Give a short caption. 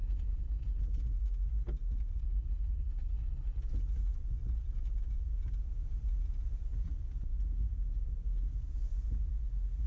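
Jeep Wrangler driving slowly over a gravel and dirt road, heard from inside the cab: a steady low rumble of engine and tyres.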